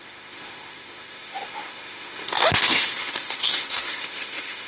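Maize leaves rustling and brushing against the phone's microphone: a loud rustle with a thump about halfway through, then a few dry crackles.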